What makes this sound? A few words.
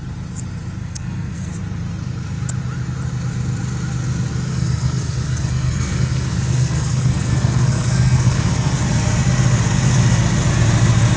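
freight train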